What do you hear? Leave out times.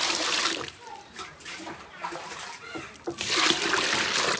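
Water being poured and splashing, in two bursts.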